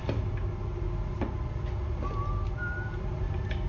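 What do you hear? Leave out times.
Scattered metal clinks and knocks of hand tools and parts during work under a car's steering rack, over a steady low hum.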